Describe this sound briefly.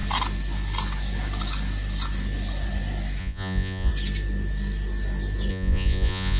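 Small clicks and rattles from an old Soviet spinning reel as it is handled and its handle is cranked.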